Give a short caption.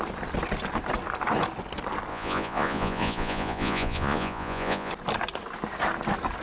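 Mountain bike rattling over a rough trail.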